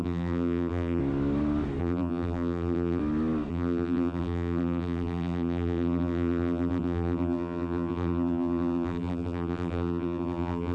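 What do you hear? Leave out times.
ATV engine running under way, its pitch rising and dipping again and again as the throttle opens and eases off.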